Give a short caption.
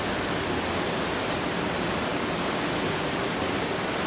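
Steady rushing wind on the open deck of a moored cruise ship, with no gusting rhythm.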